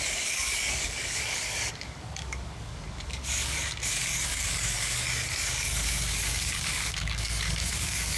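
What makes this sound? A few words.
spray can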